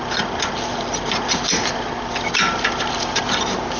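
Irregular light metallic clicks and clinks, a couple ringing briefly, as the brake caliper's spring clip is handled and fitted against the caliper on a BMW E90 front brake.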